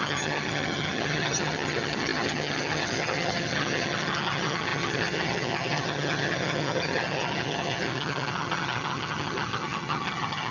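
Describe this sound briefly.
Diesel engine of a D31PX crawler bulldozer running hard with steady metallic clatter as it works soil.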